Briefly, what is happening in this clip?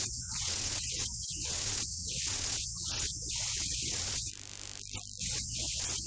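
Steady high-pitched hiss over a low electrical hum, with no distinct sound events.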